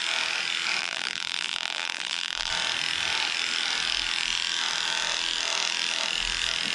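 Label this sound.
hair clipper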